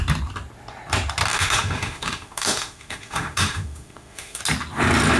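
Small plastic LEGO pieces clicking and clattering as hands press and fit a wheel assembly onto a brick model: a run of irregular sharp clicks, with a short rustling rush near the end.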